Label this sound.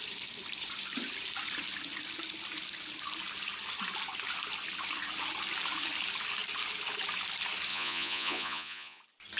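water tap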